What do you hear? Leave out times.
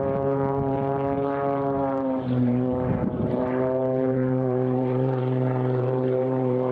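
Extra 330SC aerobatic plane's six-cylinder Lycoming engine and propeller running hard through a display routine, the note swinging down and up in pitch as it dives, rolls and climbs.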